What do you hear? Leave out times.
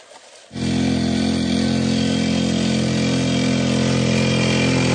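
Scattered knocks and rustling from digging soil and handling bamboo shoots.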